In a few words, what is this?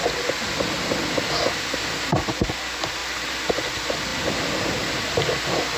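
clicks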